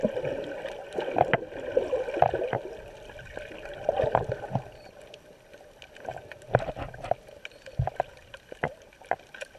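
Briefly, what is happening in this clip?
Muffled underwater sound picked up by a GoPro camera: water sloshing and gurgling around the camera.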